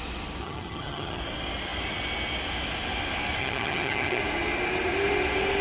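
Inside the car of an SMRT T251 metro train pulling away from a station: a steady low running rumble that grows louder, joined about three and a half seconds in by a motor whine that climbs in pitch as the train picks up speed.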